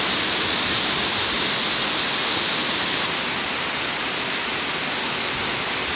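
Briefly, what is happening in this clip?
Heavy rain pouring down in a dense, steady hiss.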